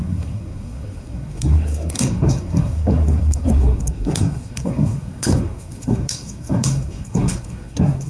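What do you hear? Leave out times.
Small laser-cut wooden kit pieces clicking and tapping as they are pressed together by hand and set on a table.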